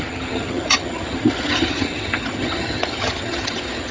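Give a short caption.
Steel bonsai cutter snipping at the roots of a ficus bonsai: a few sharp, separate snips.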